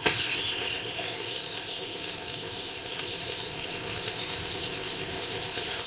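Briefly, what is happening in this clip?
Sliced onions and green chillies sizzling steadily as they fry in oil in a pot over a wood fire, with mint and coriander leaves just added on top.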